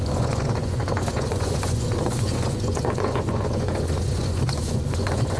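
Steady low rumble of a sardine purse seiner's engine, with irregular splashing and crackling of water throughout.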